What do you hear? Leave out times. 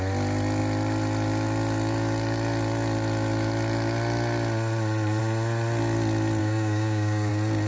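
Small gasoline earth auger (post-hole digger) running at full throttle, its bit drilling into soil.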